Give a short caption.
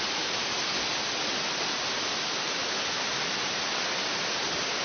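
Waterfall pouring down a rock face into a plunge pool: a steady, even rush of falling water that does not change in level.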